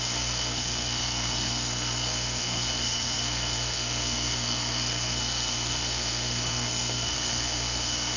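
Radio dead air, with the station taken off the air: only a steady hiss with a faint, even hum underneath and no programme audio.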